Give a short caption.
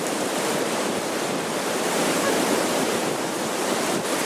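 Strong wind blowing as a steady rushing noise that swells and eases in gusts, partly buffeting the microphone.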